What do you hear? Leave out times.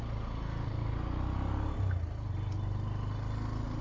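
Motorcycle engine running steadily while riding, with wind rushing over an action camera's microphone.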